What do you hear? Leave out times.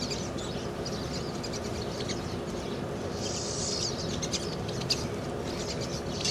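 A feeding flock of pine siskins twittering and calling in quick high chirps.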